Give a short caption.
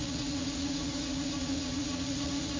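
CNC milling machine's spindle and cutter milling a metal cylinder head: a steady high whine over a constant hiss.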